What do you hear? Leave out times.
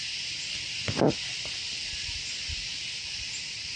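Steady high-pitched drone of forest insects.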